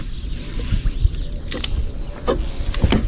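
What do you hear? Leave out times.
Handling noises from a freshly caught fish and its lure: scattered clicks and knocks over a low rumble.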